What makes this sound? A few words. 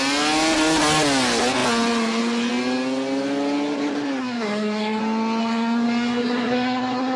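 race car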